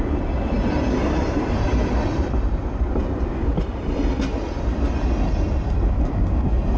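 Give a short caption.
Freight train cars rolling past right beside the rail: a constant low rumble of steel wheels on the track.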